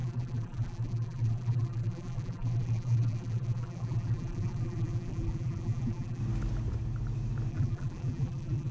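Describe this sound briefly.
A 1966 Dodge Dart GT's engine running at a steady cruise with road noise, heard from inside the cabin as a loud, even drone.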